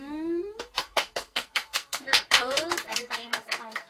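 Two people clapping their hands rapidly, starting about a second in, several claps a second, with whooping voices over the applause.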